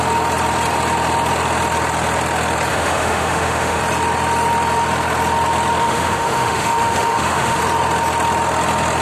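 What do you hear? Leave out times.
Swaraj 744 tractor's three-cylinder diesel engine running steadily under load in low gear, driving a Shaktiman rotavator that is churning the soil. A steady high whine sits over the engine.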